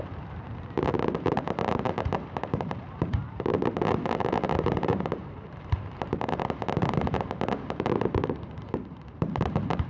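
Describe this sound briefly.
Fireworks display.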